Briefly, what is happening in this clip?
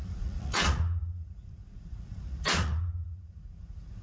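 Pistol shots on an indoor range.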